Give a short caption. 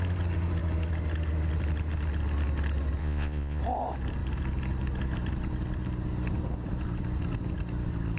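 Motorcycle engine running hard at speed, picked up by a camera mounted low beside the rear wheel.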